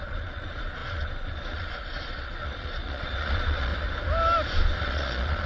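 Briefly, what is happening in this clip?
Wind rushing over the camera microphone and skis hissing through soft snow during a descent, growing louder as speed builds.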